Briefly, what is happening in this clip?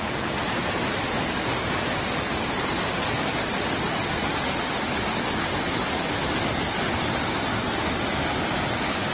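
Waterfall pouring: a steady rush of falling water.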